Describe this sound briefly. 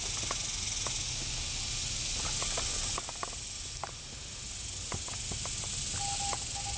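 A steady high hiss of insects buzzing in the summer trees, over a low rumble, with scattered light clicks.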